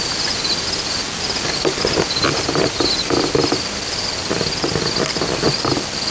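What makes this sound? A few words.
insect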